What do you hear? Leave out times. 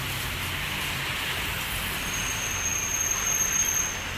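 Steady road traffic noise.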